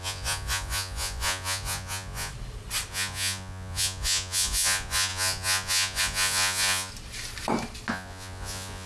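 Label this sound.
rag rubbing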